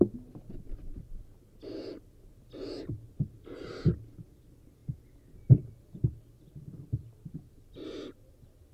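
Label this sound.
barn owl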